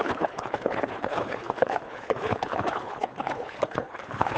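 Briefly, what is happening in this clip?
Horses wading across a shallow, icy creek: many quick, irregular splashes and hoof knocks on the stony bed.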